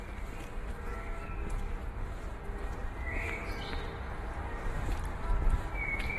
schönfeldstraße, Munich 德國 - Bells and birdsong
walking in the Street, Bells and birdsong
Munich, Germany, 11 May